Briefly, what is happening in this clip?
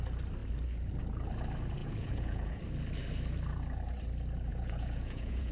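Fishing boat's engine running with a steady low hum.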